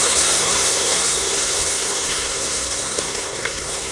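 Water being poured into a hot pot of onion, celery and garlic softened in oil, sizzling steadily as it hits the hot fat and slowly dying down.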